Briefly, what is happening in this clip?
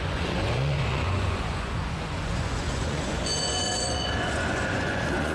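Konstal 105Na tram running past close by on curved track: a steady rumble of wheels and motors.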